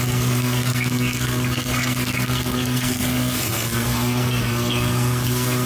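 Beef steaks sizzling on a wire mesh grill over charcoal, a steady crackling hiss full of small pops, as metal tongs move the meat. Faint bird chirps and a steady low hum sit underneath.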